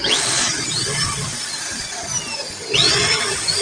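Corded hammer drill set to drill mode (hammer off), running forward with a small metal bit boring into a steel flat bar. The steady motor noise carries short high-pitched squeals and swells briefly about three seconds in.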